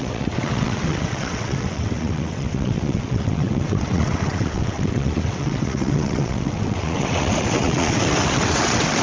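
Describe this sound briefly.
Small waves washing and breaking against a rocky shore, with wind buffeting the microphone.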